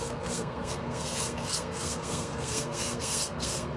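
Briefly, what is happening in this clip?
Paintbrush bristles dry-brushing acrylic paint onto a bare wooden board: quick, scratchy back-and-forth strokes, rough painting for a weathered finish.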